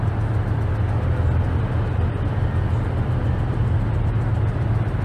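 A vehicle engine running steadily close by: an even low rumble with no change in pitch.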